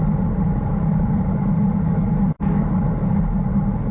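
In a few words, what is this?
bicycle riding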